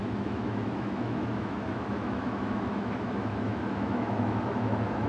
Soundscapes > Urban
Sound collage of a man yelling in a parking lot, provoked by our magickal order's cursed Talisman. Metadata collections and dithering options explored in Audacity. Recorded around 8pm in an Urban landscape. ALL sounds original source. and glory to all the world. glory to the wretch and the begger. glory to the pull; and the lever. Combinations of recordings from hidden video audio. In this way, a short span of time folds in over itself.